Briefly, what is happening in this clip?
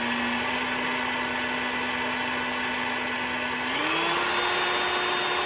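Klutch benchtop drill press running free in high range with its variable-speed drive. The motor and gear whine steps up in pitch in stages and grows louder as the speed is turned up from about 500 to 2600 RPM.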